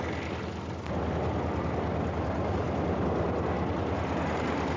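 Used Volkswagen petrol engine of a homebuilt light aircraft running steadily, turning its propeller, with a short click about a second in.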